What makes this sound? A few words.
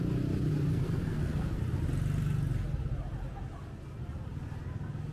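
motorcycle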